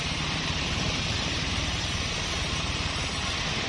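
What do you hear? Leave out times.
Large 36-inch sawmill band saw running steadily and ripping Sonokeling (Indian rosewood) timber.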